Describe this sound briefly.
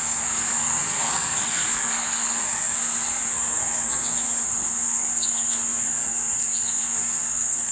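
Steady high-pitched drone of a summer insect chorus.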